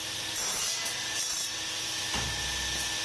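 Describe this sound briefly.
Industrial machine running steadily, with a constant hum made of several fixed tones over a strong hiss, and a few sharp knocks at irregular intervals.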